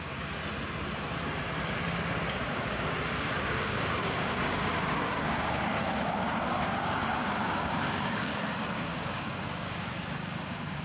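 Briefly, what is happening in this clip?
A motor vehicle passing.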